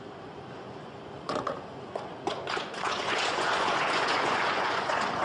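A cue tip strikes the cue ball about one and a half seconds in, followed by a few sharp pool-ball clicks as the 4-ball is potted. Audience applause then rises and carries on for a couple of seconds, fading near the end.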